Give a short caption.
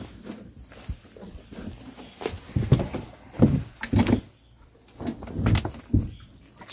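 Footsteps crunching and scuffing over loose rocks, a person walking down a stony lakeshore slope.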